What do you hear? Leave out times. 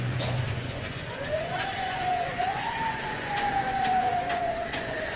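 Street traffic: a vehicle engine rumbles past.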